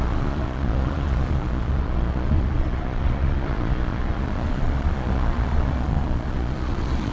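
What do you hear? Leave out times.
A car driving: a steady low rumble of road and wind noise, with wind buffeting the microphone.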